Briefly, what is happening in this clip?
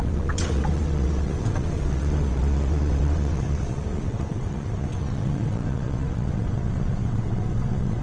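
Scania R450 truck's diesel engine running on the road, a steady low rumble.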